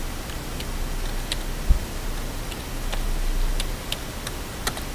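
Separate computer keyboard keystrokes, a few single clicks spaced irregularly, over a steady low hum and hiss. A single low thump about two seconds in.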